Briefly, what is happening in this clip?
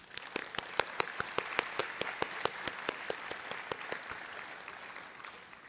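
Audience applauding in a large theatre.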